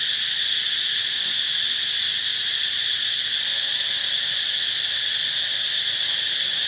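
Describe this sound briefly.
Steady insect chorus, an unbroken high-pitched buzzing and trilling in several layers.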